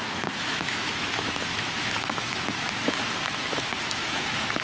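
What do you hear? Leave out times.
Raindrops falling on surfaces after rain.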